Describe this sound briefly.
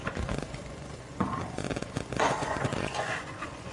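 Steel ladle stirring thick rice-and-lentil mash in a pressure-cooker pot: soft, rough stirring noise with scattered scrapes and clinks of the ladle against the pot.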